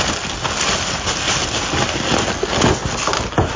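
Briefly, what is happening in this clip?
Black plastic garbage bag rustling and crinkling as it is handled and stuffed. The rustle comes in irregular bursts with short pauses.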